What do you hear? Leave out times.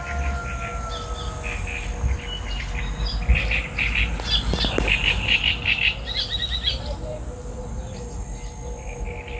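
Small birds chirping and twittering.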